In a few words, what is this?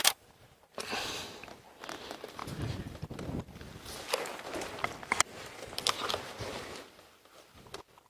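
camera shutter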